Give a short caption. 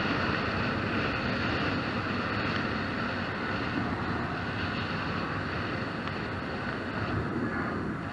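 Steady wind rush and tyre and road noise on an e-bike's camera while riding along.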